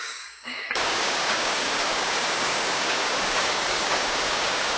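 Steady rush of a fast-flowing white-water river, starting suddenly about a second in and holding at an even level.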